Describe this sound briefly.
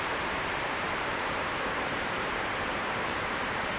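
Onboard audio from an electric RC model F4U Corsair in flight: a steady rush of wind over the microphone, with a faint steady hum from the electric motor and propeller.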